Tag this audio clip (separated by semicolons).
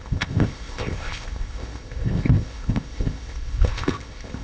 boat; creak; river; rowing; rowlock